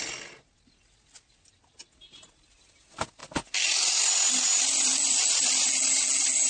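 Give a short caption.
Handheld angle grinder winding down and going quiet. Two sharp knocks follow.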